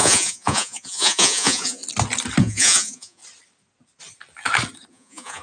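Plastic shrink wrap being torn and crinkled off a sealed cardboard trading-card hobby box: a run of rips, crackles and snaps for about three seconds, then a pause and one short rustle about four and a half seconds in as the box is opened.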